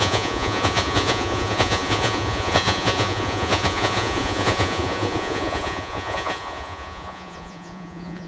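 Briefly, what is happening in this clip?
Passenger coaches of a diesel-hauled express passing at speed, wheels clattering steadily over the rail joints; the noise fades away.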